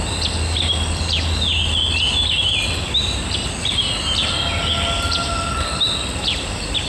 Shuishang Ln., 桃米里 - Early morning
Birds called
Zoom H2n MS+XY
Nantou County, Puli Township, 水上巷, 6 May 2016, 05:16